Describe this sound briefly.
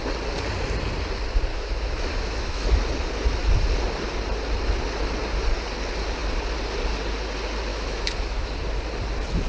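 Wind buffeting the camera's microphone in gusts, a low rumble that rises and falls over a faint steady hiss.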